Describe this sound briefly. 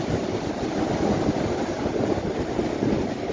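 Steady rumble of wind buffeting the microphone over the rush of breaking surf.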